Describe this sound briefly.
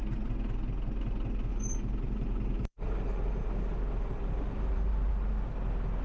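New Holland tractor's diesel engine running steadily, heard from inside the cab.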